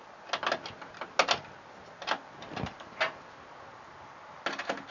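Short clicks and scrapes of a screwdriver and a copper wire being worked into a lug terminal inside a metal breaker panel, as the red wire is seated and its lug screw tightened, with a cluster of clicks near the end.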